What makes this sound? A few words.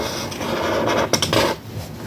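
paper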